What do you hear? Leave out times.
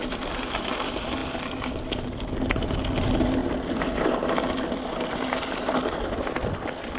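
Mountain bike rolling along a dirt singletrack trail: tyres on packed dirt and the bike rattling and clicking over bumps, rising and falling with speed.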